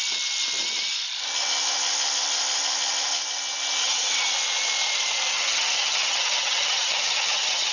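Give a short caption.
A 21-volt brushless cordless 6-inch mini chainsaw running and sawing through a thin tree trunk: a steady high whine over the rasp of the chain in the wood.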